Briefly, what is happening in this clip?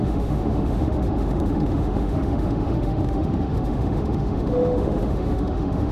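Cabin sound of an Airbus A320-family jet's engines at takeoff power during the takeoff roll, with a heavy rumble from the runway.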